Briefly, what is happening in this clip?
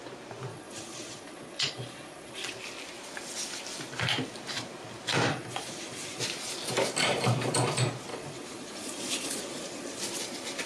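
Scattered clicks and knocks from hands handling a resin-filled knife-handle mold and plastic bar clamps at a bench vise.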